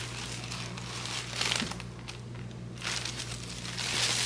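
Packaging crinkling and rustling as a t-shirt is handled, in irregular rustles of uneven strength.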